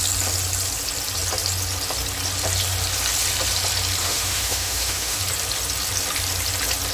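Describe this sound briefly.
Pieces of wolf herring (ikan parang) frying in hot oil in a wok, sizzling steadily with scattered pops.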